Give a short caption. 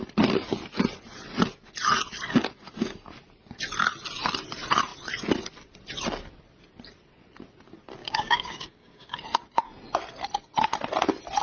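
Hard clear ice cubes being bitten and crunched between the teeth: a dense, irregular run of sharp cracks and crunches.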